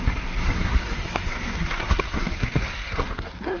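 Mountain bike rolling down a dirt forest trail, with steady wind rumble on the camera microphone and scattered clicks and rattles from the bike over the rough ground.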